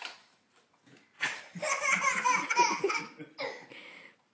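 Baby laughing out loud, with a man laughing along: a long burst of laughter starting about one and a half seconds in, then a shorter one.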